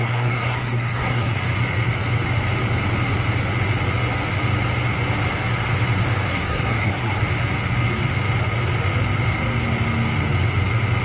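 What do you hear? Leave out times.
Battery-powered air nail dryer's small fan motor running steadily, a constant hum with a thin high whine over it.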